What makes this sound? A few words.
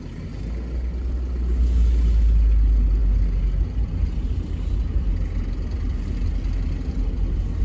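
car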